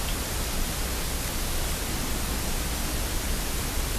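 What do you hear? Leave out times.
Steady hiss from a sensitive microphone's noise.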